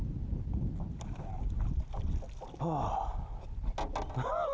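Wind rumbling on the microphone, with sharp knocks and clatter against a small boat as a landing net is worked for a hooked bass. There are two short wordless cries: a falling one about three seconds in and another near the end.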